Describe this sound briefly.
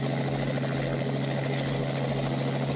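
Light helicopter running on the ground with its two-blade main rotor turning: a loud, steady engine-and-rotor drone.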